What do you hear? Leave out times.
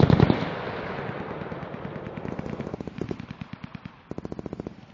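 Rapid automatic fire from an AH-64 Apache's 30 mm M230 chain gun.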